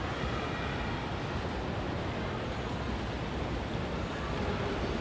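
Steady noisy din of bumper cars running across the rink floor, with no distinct collisions.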